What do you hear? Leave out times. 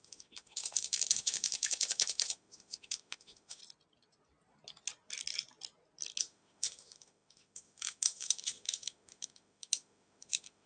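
Communion bread being crunched and chewed close to the microphone, in irregular bursts with pauses between them.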